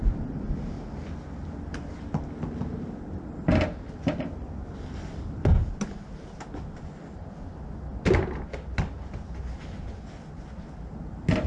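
Small rubber and foam play balls thrown one after another, hitting their targets with a series of sharp knocks and thuds, about half a dozen spread over the stretch; the loudest comes about five and a half seconds in.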